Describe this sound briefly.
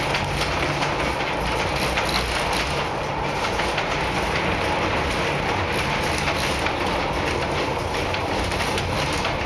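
La Coudre–Chaumont funicular car running down its track: a steady rumble and rattle of the car rolling on the rails, with a low hum that swells and fades several times.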